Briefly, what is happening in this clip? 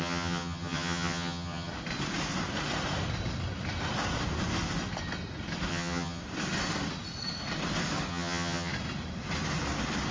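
Freight train of tank cars and boxcars rolling steadily past, its steel wheels clattering over the track in a repeating rhythm.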